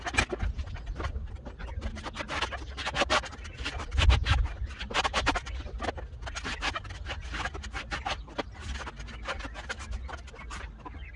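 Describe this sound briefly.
Trowel scraping and spreading monocouche render over cement board and off the hawk, in runs of quick scraping strokes with short pauses between them.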